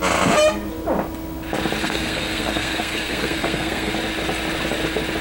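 Water in a Khalil Mamoun hookah's base bubbling steadily under a long draw on the hose, a rapid crackle of bubbles with a hiss of air, starting about two seconds in and cutting off abruptly near the end.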